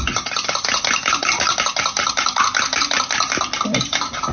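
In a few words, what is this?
spoon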